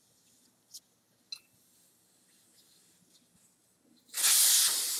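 Air rushing out of a motorcycle tyre's valve stem as the valve core is unscrewed free: a sudden loud hiss about four seconds in that lasts about a second, then drops to a softer steady hiss as the tyre deflates. Before it, a couple of small clicks from the valve-core tool.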